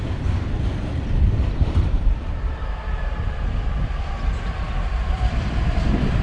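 Low rumble of freight wagons rolling on the track, then a Class 66 diesel locomotive approaching from a distance with its train. Its faint steady engine tones come in about halfway through.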